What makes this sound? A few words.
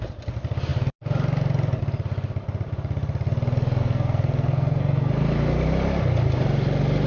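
scooter engine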